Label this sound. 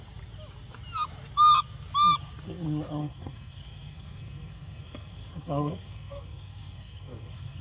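macaque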